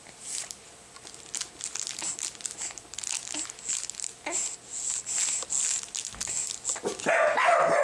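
Crinkle-filled fabric wings of a Lamaze Jacques the Peacock baby toy crackling in short scrunches as a baby grips and chews them. Near the end, a quick run of loud, short yelping calls.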